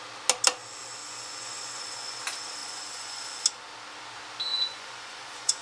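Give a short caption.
A saucepan of gelatin mixture simmering on an electric glass-top hob, with a steady hiss.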